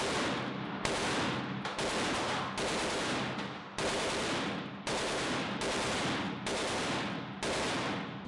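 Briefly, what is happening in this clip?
HK G36 5.56 mm rifle firing short bursts of automatic fire again and again, each burst ringing off the walls of an indoor range, ending with two single shots.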